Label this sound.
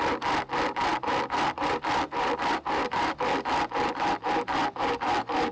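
pocket chainsaw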